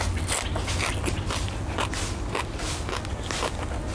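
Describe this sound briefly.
Close-miked chewing and crunching of a mouthful of fresh yardlong beans and raw beef, with many sharp crunches and wet mouth clicks.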